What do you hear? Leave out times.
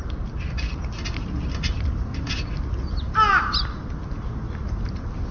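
A crow cawing.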